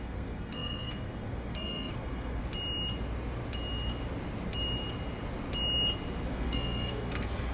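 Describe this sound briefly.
FAAC automatic bollard rising from the ground.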